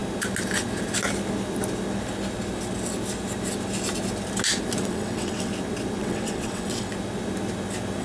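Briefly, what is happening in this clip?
Handling noise from a plastic battery adapter plate and a small wooden block as wires are fed through drilled holes.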